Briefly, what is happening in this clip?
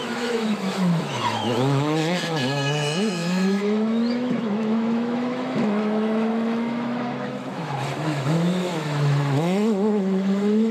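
Peugeot 207 S2000 rally car's naturally aspirated two-litre four-cylinder engine revving hard on a mountain stage: the pitch climbs and drops again and again through gear changes as the car approaches.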